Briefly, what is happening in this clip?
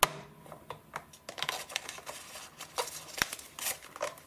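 Plastic parts of a roll sushi maker handled and fitted together: irregular clicks and knocks of the plastic rollers and frame, with a few stretches of rustling from the thin plastic film.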